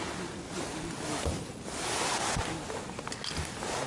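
Tent fabric and clothing rustling as an angler shifts about inside an ice-fishing tent, with three sharp knocks or clicks about a second and a half, two and a half and three and a half seconds in.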